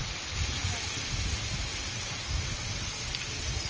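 Beef burger patties sizzling on a hot 17-inch Blackstone flat-top steel griddle: a steady, even hiss with a low rumble underneath.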